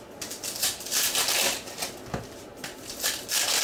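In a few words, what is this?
card pack wrapper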